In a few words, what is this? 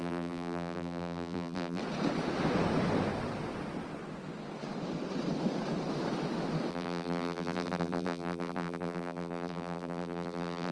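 sea waves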